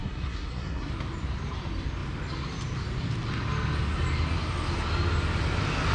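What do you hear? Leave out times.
A car drives along a paving-stone street.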